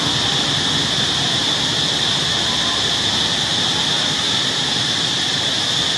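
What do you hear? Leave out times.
Steady, shrill insect chorus, a continuous high-pitched drone held at one pitch, under a general hiss of outdoor ambience.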